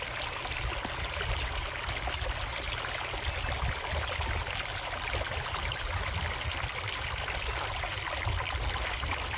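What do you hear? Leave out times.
Water running and trickling steadily at a koi pond, over a fluctuating low rumble.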